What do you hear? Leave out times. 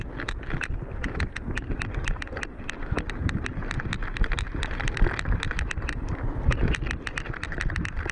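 Mountain bike being ridden over rough trail, filmed from the bike itself: a continuous fast clicking and rattling from the bike, over low rumble.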